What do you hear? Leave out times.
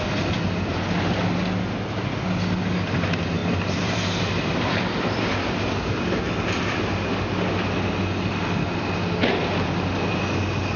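Diesel heavy machinery running steadily with a low hum and a faint high whine, with occasional sharp metal clanks from scrap steel being handled.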